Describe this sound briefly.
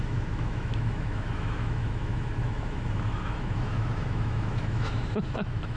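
Four-wheel-drive truck creeping down a steep dirt road, its engine a steady low hum.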